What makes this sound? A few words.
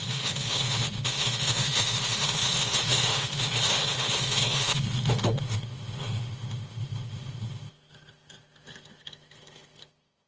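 aluminium foil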